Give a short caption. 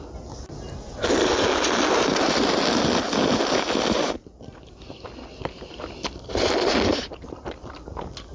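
Instant cup-ramen noodles slurped in one long loud slurp.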